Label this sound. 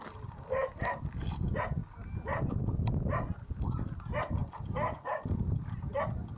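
dog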